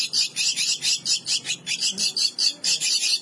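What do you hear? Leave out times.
Javan myna nestling giving harsh, high-pitched begging calls in a rapid, nonstop stream, the hungry chick gaping for food.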